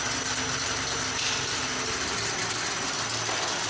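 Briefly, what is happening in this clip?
Textile cone winding machine running, its electric drum motors and grooved traverse drums humming steadily with a low tone that swells and fades. A few sharp clicks come through.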